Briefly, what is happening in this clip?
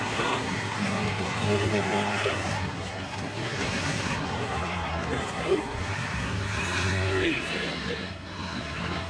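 Race car engines running on the oval, a steady low drone that swells a few times, with people's voices talking over it.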